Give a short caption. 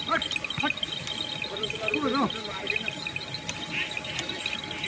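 Outdoor rural ambience of small birds chirping continuously, over a faint steady hum.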